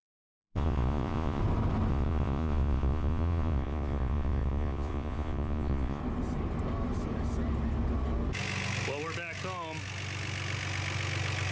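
Nissan Skyline RB26DETT twin-turbo straight-six heard from inside the cabin, cruising at freeway speed with a steady low drone of engine and road noise. About eight seconds in, the sound changes to the engine idling steadily under the open bonnet. The engine runs smoothly now that its mass airflow sensors have been resoldered.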